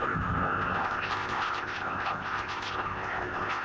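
Royal Enfield Classic 350 single-cylinder motorcycle running steadily on the move, with steady wind and road noise on the handlebar-mounted camera's microphone.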